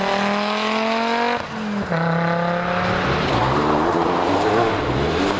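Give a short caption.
Rally cars, among them a Škoda Fabia R5, an Audi quattro and a Peugeot 208 T16, driven flat out one after another on a stage. Each engine revs high, climbing and dropping as the driver shifts gears and lifts, with tyres scrabbling on a loose surface.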